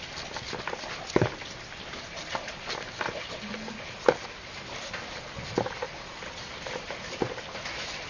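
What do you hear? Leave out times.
Kitchen knives scraping the kernels off ears of fresh corn, the loose kernels falling into plastic basins as scattered clicks and taps over a steady background hiss.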